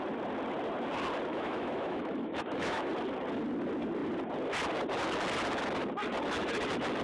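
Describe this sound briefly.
Loud, steady wind rushing over a phone's microphone held on the hood of a moving car.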